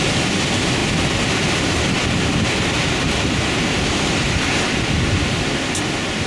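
Atlantic surf breaking on volcanic rocks and washing into a pebble cove: a steady hiss of waves with a low rumble under it, easing a little near the end.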